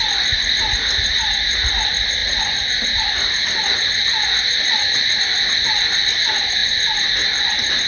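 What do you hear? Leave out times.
Crickets trilling in a steady chorus, several high-pitched continuous trills layered together.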